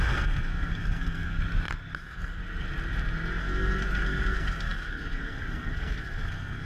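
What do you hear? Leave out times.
Polaris RZR 1000 side-by-side's twin-cylinder engine running on the move, heard from inside the cab, its revs rising and falling again and again.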